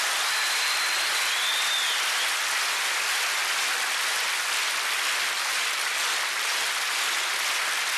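A large theatre audience applauding steadily, a dense even wash of many hands clapping.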